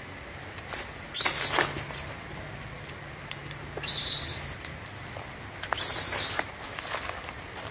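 Macaque giving three short, shrill squeaks, each under a second and spread a couple of seconds apart.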